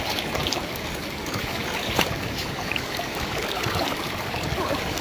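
Muddy river running over shallow rocks, a steady noise of flowing water, with one sharp click a little over one and a half seconds in.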